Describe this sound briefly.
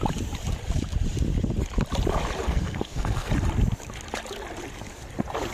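Gusty wind buffeting the microphone over lapping shallow sea water.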